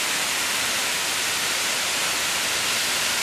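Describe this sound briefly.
Salto Santa Clara waterfall's two streams plunging into their plunge pool: a steady, hissing rush of falling water.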